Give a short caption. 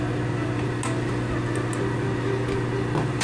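A few light clicks from a clamshell handheld PC's hinged lid being snapped shut.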